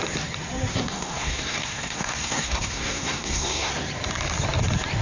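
Insects trilling in a steady, high-pitched buzz of rapid, even pulses, with scattered faint clicks over it.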